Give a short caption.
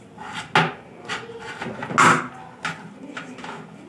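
A coiled rubber power lead with a two-pin plug being handled and untangled: scattered light clicks, knocks and rubbing.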